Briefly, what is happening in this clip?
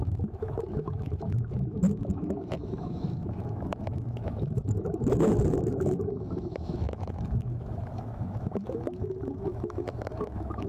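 Scuba diver's breathing heard through the water.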